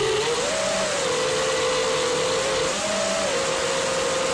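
FPV quadcopter's brushless motors and propellers whining, heard from its onboard camera: the pitch rises and falls with the throttle, briefly higher about a second in and again around three seconds, over a steady rushing hiss of air.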